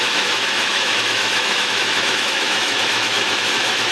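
NutriBullet blender motor running steadily under load, blending chicken liver and hot dog chunks into a thick liquid chum.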